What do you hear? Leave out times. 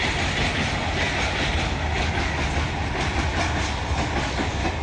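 Freight wagons of a long goods train rolling past close by: a steady low rumble with the clickety-clack of wheels over rail joints.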